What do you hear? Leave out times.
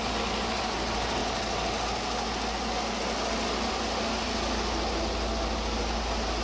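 A 2017 Detroit Diesel DD15 inline-six turbodiesel truck engine running steadily at a constant speed on a test run.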